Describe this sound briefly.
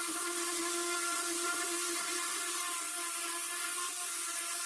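Compact electric router running with a steady high whine while cutting grooves into plywood. It runs in three stretches with short quiet gaps.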